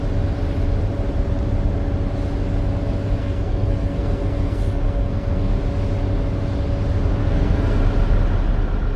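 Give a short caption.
Heavy diesel dump trucks and an asphalt paver running steadily.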